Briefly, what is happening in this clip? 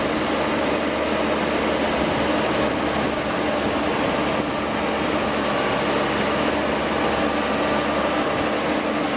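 Diesel engine of a 2010 New Holland TV6070 tractor running steadily as the tractor drives slowly along.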